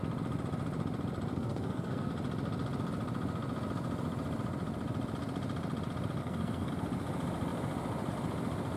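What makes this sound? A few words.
boat engine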